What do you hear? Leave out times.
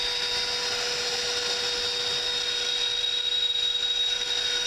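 Home-built CNC milling machine cutting an aluminium plate with a small end mill: the spindle runs at a constant pitch over the steady cutting noise, and some higher tones glide up and down now and then as the machine moves.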